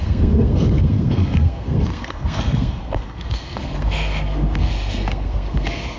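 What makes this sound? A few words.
footsteps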